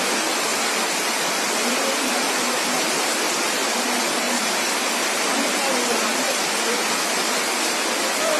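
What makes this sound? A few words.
rain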